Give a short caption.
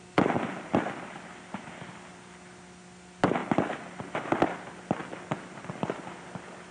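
Rifle fire from several M16 rifles on a firing range.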